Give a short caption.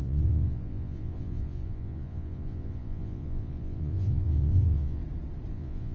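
Road noise inside a car driving on a highway.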